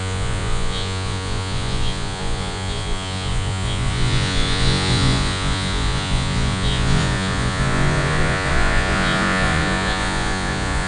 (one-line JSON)
{"title": "南平路二段508號, Pingzhen Dist., Taoyuan City - PARKING LOT", "date": "2017-08-26 06:19:00", "description": "In the convenience store parking lot, The sound of birds, Traffic sound, Fire engines pass", "latitude": "24.92", "longitude": "121.19", "altitude": "157", "timezone": "Asia/Taipei"}